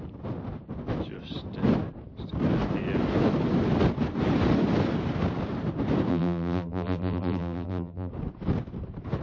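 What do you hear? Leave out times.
Strong wind buffeting the camera microphone in loud, gusty, rumbling surges on an exposed mountain summit.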